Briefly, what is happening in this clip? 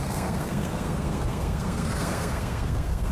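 Wind buffeting the microphone: a steady, gusting low rumble without any clear tone.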